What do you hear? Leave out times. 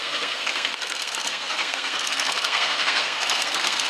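Norfolk & Western Class J No. 611, a 4-8-4 steam locomotive, approaching along the track.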